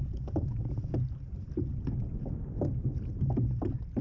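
Small waves slapping against a kayak's hull in irregular splashes, about two or three a second, over a steady wind rumble on the microphone.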